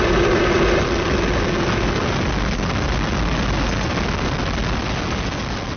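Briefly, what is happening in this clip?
A large rocket's engines firing at liftoff.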